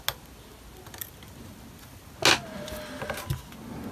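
Small clicks from display flex-cable connectors being pressed onto an iPhone 6S logic board: a faint tick about half a second in and one louder sharp click about two and a half seconds in, followed by faint handling rustle.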